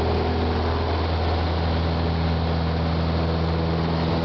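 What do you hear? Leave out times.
Piston engine and propeller of a light single-engine airplane, heard inside the cockpit during a short-field takeoff.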